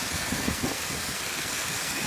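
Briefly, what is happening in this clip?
Heavy rain pouring onto flooded pavement, a steady hiss, with a few brief low thumps.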